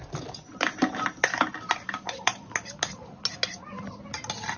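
A metal spoon clinking and scraping against a steel bowl, tapping many times in quick irregular strokes, as a chopped onion, chilli and spice mix is scraped into a stainless steel mixer-grinder jar.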